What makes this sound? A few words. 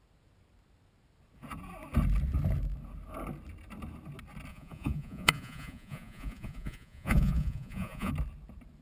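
wind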